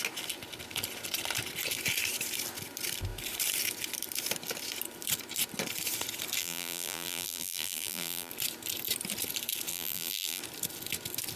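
Unboxing: a utility knife slicing packing tape, cardboard handled, and foam wrapping pulled off, giving irregular scratching, tearing and crinkling.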